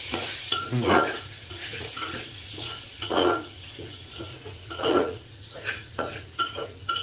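A steel spoon stirring and scraping rice around an aluminium pressure cooker, with irregular scrapes and clinks against the metal. Under it is a steady sizzle of the rice frying in oil with onions and mushrooms.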